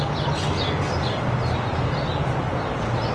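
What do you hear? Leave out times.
Steady outdoor background noise: a low, even rumble with many short, high chirps or ticks scattered throughout.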